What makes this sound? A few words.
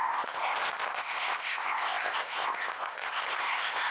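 wind noise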